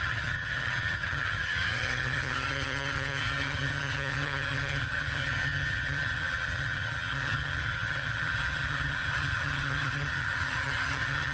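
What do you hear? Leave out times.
1981 Arctic Cat El Tigre 6000's 500cc two-stroke engine running flat out at racing speed, loud and steady.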